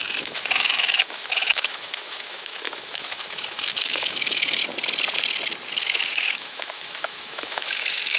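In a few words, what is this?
campfire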